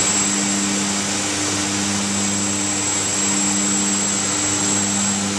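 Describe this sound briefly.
Cockpit noise of a Mitsubishi MU-2's twin Garrett TPE331 turboprops on approach.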